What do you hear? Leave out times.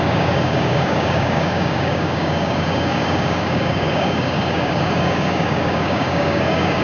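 Twin turboprop engines of an ATR airliner running steadily as it taxis, an even drone with a faint high whine.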